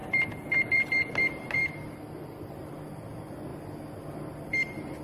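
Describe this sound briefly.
Operation-panel key beeps on a Ricoh Aficio MP C2500 copier: a quick run of six short, identical high beeps as keys are pressed to call up service (SP) mode.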